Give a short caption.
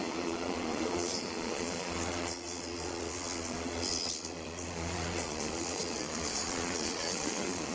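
Passenger train coaches rolling past close by: a steady rumble of steel wheels on the rails with clattering over the rail joints and brief high wheel squeals.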